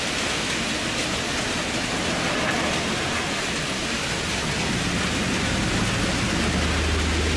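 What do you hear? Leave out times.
Steady hiss of rain falling.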